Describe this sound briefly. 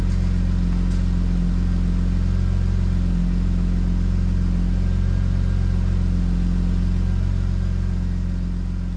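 The rebuilt 2.8-litre V6 of an Audi A4 B5 being started: scattered clicks and knocks.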